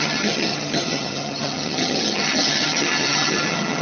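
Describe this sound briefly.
Passenger train coaches rolling past close by, their wheels clattering over rail joints in quick, irregular clicks above a steady rolling noise.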